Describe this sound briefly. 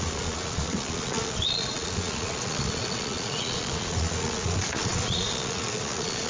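Honeybee colony buzzing steadily over an open hive box, a calm hum from well-behaved bees.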